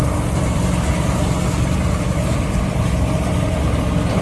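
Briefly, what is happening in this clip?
Speedboat engine running steadily under way, a constant low drone with a rushing hiss of water and wind over it.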